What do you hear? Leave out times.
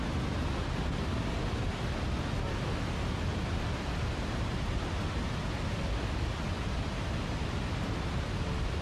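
Waterfall cascading down a rock face.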